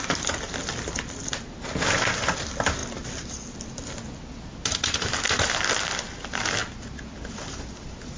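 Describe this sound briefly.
Dry pine bark chunks rustling and lightly clattering as a hand stirs and picks through them in a clear plastic tray, in irregular bursts with short pauses.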